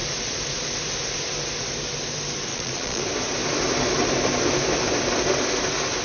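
Automatic car wash machinery running: a steady rushing noise heard from inside the car's closed cabin, swelling louder about halfway through and easing off again.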